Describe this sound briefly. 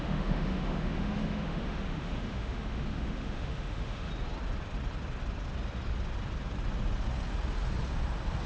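Road traffic.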